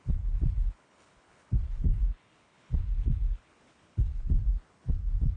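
Heartbeat sound in the soundtrack: loud, low double thumps in a lub-dub pattern, five beats a little over a second apart, with a faint hum between them.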